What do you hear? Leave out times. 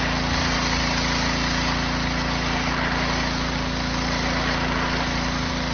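Gas-engine pressure washer running steadily under load, with the hiss of its high-pressure spray striking house siding.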